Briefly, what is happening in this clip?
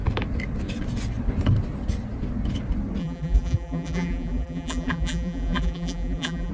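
Light, irregular clicks and taps of small metal parts (thin steel rods, a brass clamp and screws) being fitted and tightened on an automatic key-presser's arm and handled against a computer mouse.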